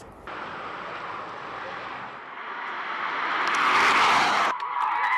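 Piëch GT electric sports car passing at speed, with no engine note: tyre and wind noise that swells to a peak about three and a half seconds in, then cuts off abruptly. A wavering high whine follows.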